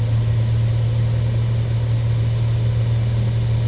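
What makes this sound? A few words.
engine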